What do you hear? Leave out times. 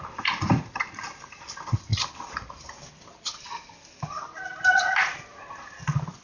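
A cow eating feed from a plastic trough: scattered crunches and knocks of its muzzle against the tub.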